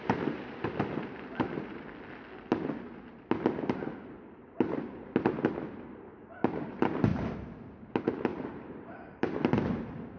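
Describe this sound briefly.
Fireworks display.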